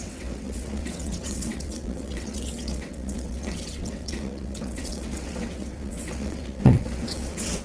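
Soy sauce pouring steadily from a plastic bottle onto fried pork hocks and vegetables in an aluminium pot. A single thump comes near the end.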